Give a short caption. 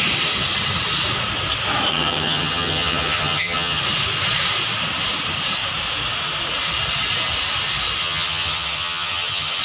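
A rag scrubbing and wiping the inside of a metal front axle housing, heard as an uneven scratchy rubbing over a constant hiss.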